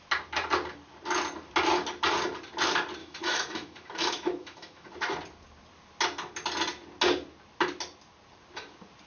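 Socket ratchet wrench clicking in short strokes, about one to two a second with a pause of about a second past the middle, tightening the bolt that clamps a wooden featherboard holder into a table saw's V-rail.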